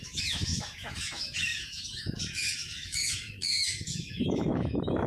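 Birds calling in a quick, irregular run of short chirps and squawks. Under them runs a low rumbling noise that is loudest near the end.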